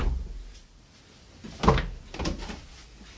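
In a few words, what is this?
vehicle seat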